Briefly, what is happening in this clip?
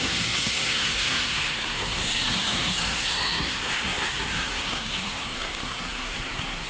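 Steady rain falling on wet pavement, a continuous hiss.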